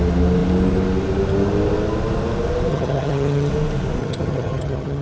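Car engine and road noise heard from inside the cabin, the engine note rising slowly as the car picks up speed. Two faint ticks come shortly after the four-second mark.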